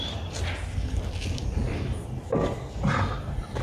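A powder-coated metal lamp stand being handled and lifted out of the back of a van: a single short knock about two and a half seconds in and a softer knock just after, over a low steady outdoor background.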